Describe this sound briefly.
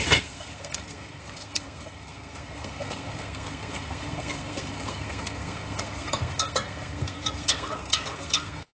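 Cream being stirred into a flour-and-margarine roux in a pot for a white sauce: a steady wet swishing.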